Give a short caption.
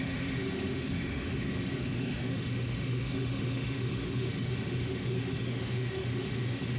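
CNC lathe running.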